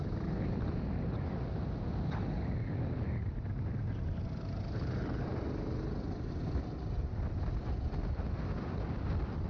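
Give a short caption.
Go-kart engine running at racing speed, recorded onboard, its pitch rising several times as the kart accelerates out of corners. Wind rush over the microphone runs through it.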